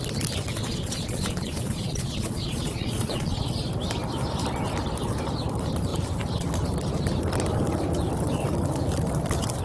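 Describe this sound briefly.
Lakeside outdoor ambience with birds calling and fluttering, a dense, steady crackle of small sounds.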